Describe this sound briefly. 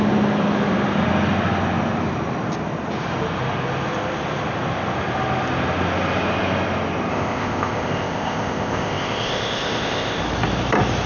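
Steady road-traffic noise.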